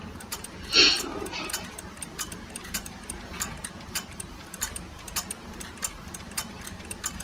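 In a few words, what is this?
clock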